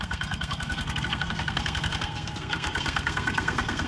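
Engine of a small homemade mini tractor running steadily under load while it pulls a plough through the soil, a rapid, even chugging.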